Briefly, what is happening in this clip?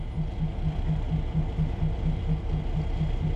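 GE 110-ton diesel-electric switcher running as it moves slowly with a coupled baggage car.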